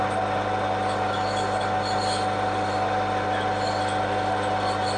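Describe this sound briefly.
Metal lathe running steadily while a boring tool cuts a recess inside a spinning brass pump body, with a steady motor hum and bursts of high cutting hiss.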